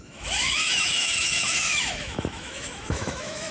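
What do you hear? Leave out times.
Electric motor and drivetrain of an HSP Climber 4WD RC crawler whining in a string of short throttle bursts, each rising and falling in pitch, as it is blipped to push through wet snow where the tyres find little grip. Quieter low thuds come before and after the bursts.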